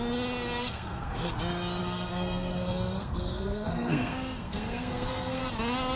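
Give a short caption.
Electric RC car's motor and drivetrain whining, the pitch gliding up, holding and dropping again and again as the throttle is worked.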